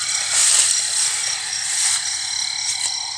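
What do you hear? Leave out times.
Night chorus of insects and frogs.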